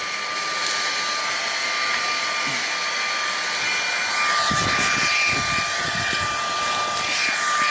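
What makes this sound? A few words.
hair dryer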